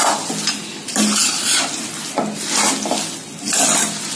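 Metal ladle stirring boondi soaked in sugar syrup and ghee in a steel pot: a wet rustle of the sticky pearls with light clinks of the ladle on the pot, in strokes about once a second, the loudest near the end.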